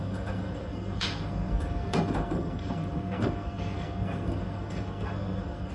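Stiff, canal-corroded metal herb grinder being twisted open by hand: a few short scrapes and clicks as the halves come apart, the loudest about two seconds in. A steady low hum runs underneath.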